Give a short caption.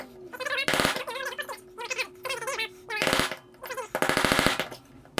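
Brass hammer striking a steel punch to drive the rear ball bearing out of a Grasshopper 721D alternator housing.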